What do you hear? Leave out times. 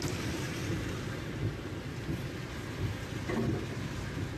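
Storm wind blowing hard, rumbling and buffeting on the microphone, with a few sharp knocks scattered through.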